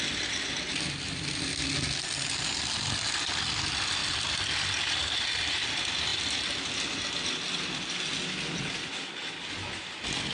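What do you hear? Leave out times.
Battery-powered toy train running on its plastic track, a steady mechanical clatter and rattle of its geared motor and wheels.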